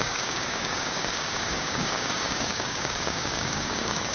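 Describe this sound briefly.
Heavy rain falling steadily on a paved road and other hard surfaces: an even hiss with the patter of drops.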